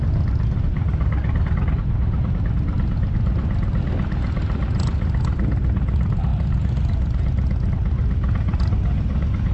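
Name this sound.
motorcycle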